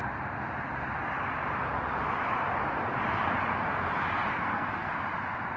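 Road traffic noise on a multi-lane highway: a steady hum of engines and tyres from cars and a minibus on the road. It cuts off abruptly for a moment just before the end.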